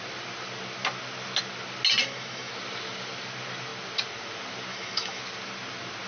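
A few sharp clicks and clinks of dishes and utensils on a glass tabletop, the loudest about one and a half seconds in, over a steady low hum.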